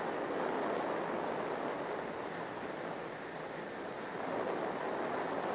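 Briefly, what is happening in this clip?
Titan Tornado light aircraft's engine and propeller running, mixed with rushing wind, heard from on board during the landing approach.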